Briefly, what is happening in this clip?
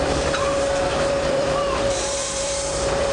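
Steady engine drone of a glass-roofed river tour boat heard from inside the passenger cabin.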